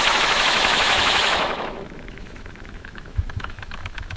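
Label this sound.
firework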